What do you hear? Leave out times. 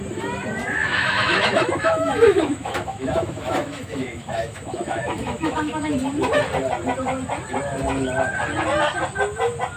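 Chickens clucking and other birds calling on and off.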